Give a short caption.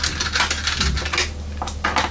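Hand screwdriver turning out the screws that hold a diecast model car to its packaging base.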